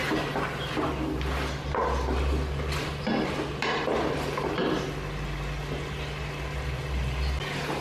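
Wooden spatula stirring and scraping mutton and potatoes in a stainless steel pot, knocking against the pot several times in the first half, over a steady sizzle of frying in oil. This is the bhuna stage, the mixture frying until the oil separates.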